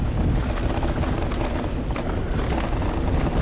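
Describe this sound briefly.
Wind buffeting the microphone of a handlebar-mounted action camera, over mountain bike tyres rolling fast on a dry dirt trail.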